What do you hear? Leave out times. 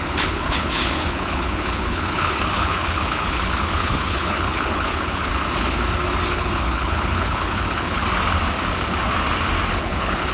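Diesel engine of a double-decker bus idling with a steady low rumble.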